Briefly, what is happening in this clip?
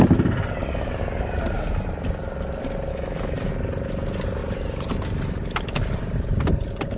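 A fishing boat's engine running steadily.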